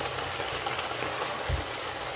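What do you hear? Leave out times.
Pumpkin-leaf and fish stew simmering and sizzling softly in a frying pan on the hob, stirred with a wooden spoon.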